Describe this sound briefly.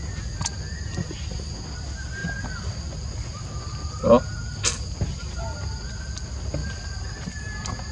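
Forest insects droning steadily at two high pitches, with scattered sharp clicks and faint short calls.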